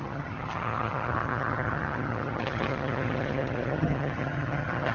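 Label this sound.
engine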